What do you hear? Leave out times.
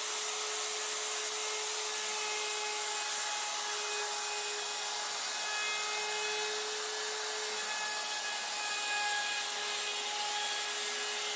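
DeWalt compact router running at a steady high speed with a 1/8-inch roundover bit cutting along the edge of a knotty pine cabinet door: a constant whine over the noise of the bit in the wood.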